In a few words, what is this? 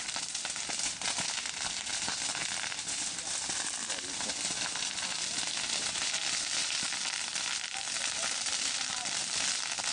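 wildfire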